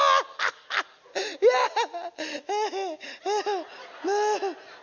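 High-pitched laughter: a loud burst at the start, then a run of short, evenly spaced 'ha' calls.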